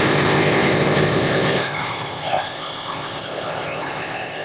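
Industrial sewing machine running for hoop embroidery, its needle stitching rapidly over a steady motor hum; a little under two seconds in, the sound drops to a quieter steady hum.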